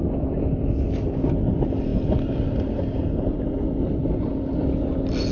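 Boat motor running steadily with one even hum, under wind buffeting the microphone. A short burst of hiss comes near the end.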